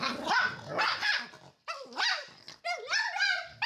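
A dog barking in a rapid run of short, high-pitched barks, about six in four seconds.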